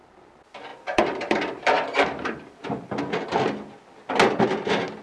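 Sheet-metal bottle filler cabinet being handled and set onto its wall-mounted frame: a rapid run of metal clanks and knocks, some ringing briefly, starting about half a second in.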